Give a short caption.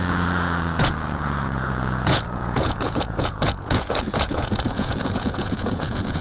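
Onboard sound of an RC P-51 Mustang model.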